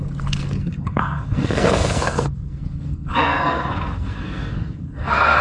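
A man's heavy breathing: three long, breathy exhales a second or two apart.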